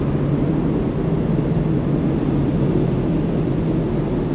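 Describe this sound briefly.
Steady low drone of a large passenger ferry under way, heard from inside the ship.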